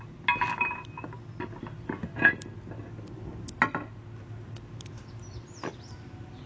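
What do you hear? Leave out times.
Lock pick and tension wrench working in the keyway of a Master Lock No. 17 laminated steel padlock under heavy tension: scattered small metallic clicks, ticks and scrapes while hunting for binding pins.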